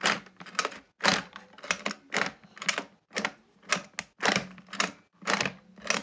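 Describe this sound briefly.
Plastic toy play-dough stand mixer being worked by its crank handle.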